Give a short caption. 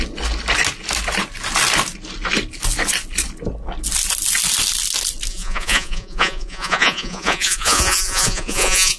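A person chewing and crunching food, picked up close by microphones: dense wet clicks and crackles of mouth sounds.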